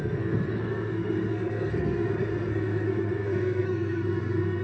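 Steady low hum with a rumble beneath it, unchanging throughout.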